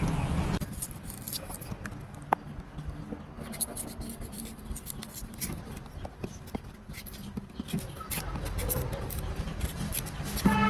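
A kitchen knife paring the skin and stem end off a green guava: many small, quiet scraping and cutting ticks. Near the end comes a brief pitched, voice-like sound. A steady low outdoor rumble cuts off suddenly about half a second in.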